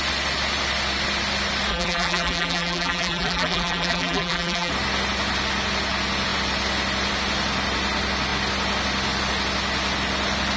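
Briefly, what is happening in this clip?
Large sawmill band saw running steadily, its blade cutting lengthwise through a big rain tree (trembesi) log on the carriage.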